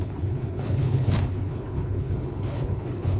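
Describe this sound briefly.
Plastic shopping bags and packaging crinkling in short bursts as snacks are handled, over a steady low hum.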